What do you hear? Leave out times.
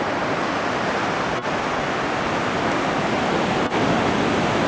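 Surf on a sandy beach: a steady rush of small waves breaking and washing up the shore.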